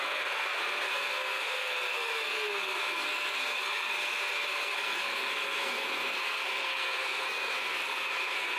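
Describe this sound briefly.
Steady cabin noise of a jet airliner in cruise: engine drone and the rush of air past the fuselage, with a steady whine.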